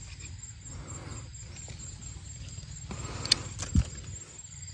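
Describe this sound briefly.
Bypass pruning shears snipping small durian branches.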